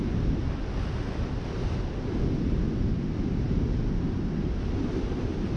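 Steady rush of turbulent floodwater churning below a dam's spillway gates, a loud even rumble of water.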